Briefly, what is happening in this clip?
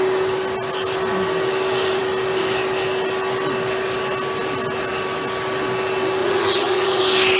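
Hoover upright vacuum cleaner running with its hose and a small attachment tool drawn over fabric upholstery: a steady motor whine over the rush of suction.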